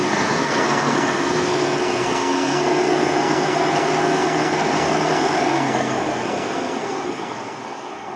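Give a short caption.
Hoover Tempo soft-bag upright vacuum cleaner running steadily with a constant motor tone while it is worked over carpet.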